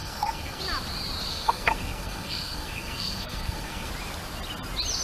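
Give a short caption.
Songbirds singing.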